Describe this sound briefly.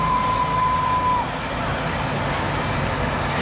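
Heavy trucks rolling slowly past with a steady diesel engine rumble.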